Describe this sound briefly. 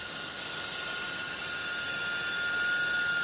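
Model coaxial helicopter hovering at slow rotor head speed: a steady high motor-and-gear whine.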